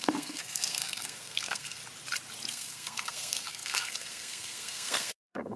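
Hands and feet working in shallow muddy water while catching fish: irregular sloshing with many small, sharp splashes and drips. Near the end it cuts off abruptly and is followed by a heavier, lower sloshing.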